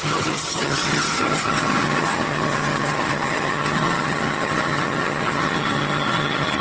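High-pressure washer running steadily, its 10 hp motor driving a brass plunger pump, with a faint steady whine from about one and a half seconds in.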